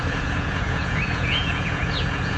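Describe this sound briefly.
Vehicle engine idling steadily: a low, even hum, with a few faint short chirps above it.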